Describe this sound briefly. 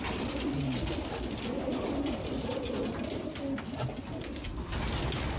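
Racing pigeons cooing in their loft.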